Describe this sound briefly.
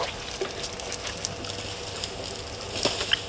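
African elephants drinking.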